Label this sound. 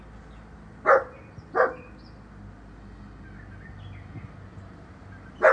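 dog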